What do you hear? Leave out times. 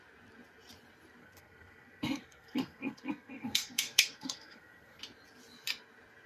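Light metal clicks and knocks from a piston ring compressor being tightened and set around a piston in a diesel engine block.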